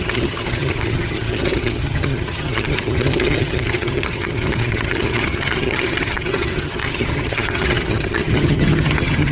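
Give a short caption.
Bicycle tyres rolling along a road with a steady hum.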